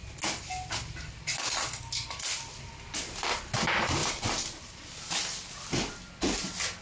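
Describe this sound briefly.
Handling noise.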